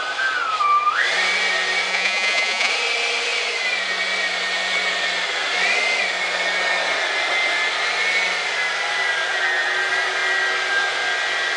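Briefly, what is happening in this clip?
The Dr. Mad Thrust 68mm 10-blade electric ducted fan of an RC jet spooling up.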